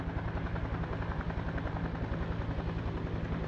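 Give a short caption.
Military turbine helicopter running.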